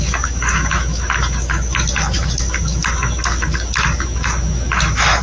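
A dog eating from a plastic bowl: faint, irregular crunching and clicking, several a second.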